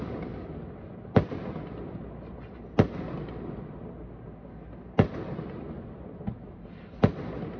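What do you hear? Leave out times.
Fireworks display.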